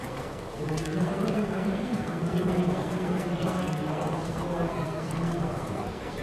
Maly Rynek, Kraków
Soundwalk along ul. Mikołajska from Rynek Główny (Main Square) to Mały Rynek, a local Pierogi Festival happening there.
August 2011